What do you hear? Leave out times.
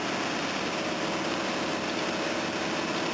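Asphalt paver's diesel engine running steadily under load as the machine lays asphalt, a continuous loud engine noise with no breaks.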